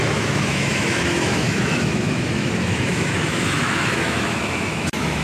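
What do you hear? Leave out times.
Matsumoto MGP-40B portable water pump's 3.5 hp four-stroke single-cylinder engine (MGX 100) running steadily.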